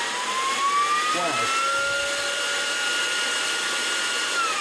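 Internal cooling fan of a Tuxing 300-bar mini PCP compressor spinning up with a rising whine over rushing air, running noisy and steady at full speed, then winding down with a falling whine near the end.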